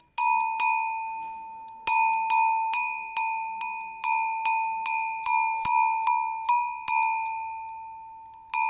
21.01.2009 13:50
kuhglocke, vermutlich aus dem touristenladen, mit der aufschrift "kleinwalsertal" / cowbell, probably from the tourist shop, with label "kleinwalsertal"
Berlin, Deutschland, 21 January 2009, 13:50